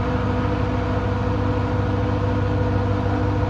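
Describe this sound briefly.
LG F13D9NC front-loading washing machine in an intermediate spin, the drum and direct-drive motor running fast with a steady whine.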